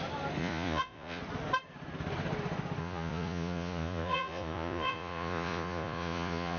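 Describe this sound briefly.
Street crowd chatter with short vehicle horn beeps.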